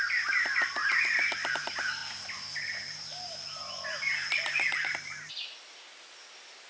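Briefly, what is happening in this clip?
Birds chirping and singing.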